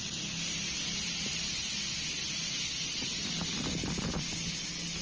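Foaming rust-removal bath in a plastic bucket fizzing with a steady hiss over a faint low hum. From about three and a half seconds in, small bubbles burst in a run of short crackling pops.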